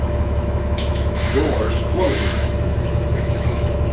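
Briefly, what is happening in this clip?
Cummins L9 inline-six diesel of a New Flyer XD35 transit bus heard from inside the cabin.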